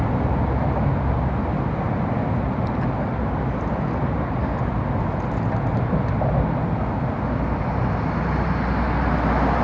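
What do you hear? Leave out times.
Road traffic.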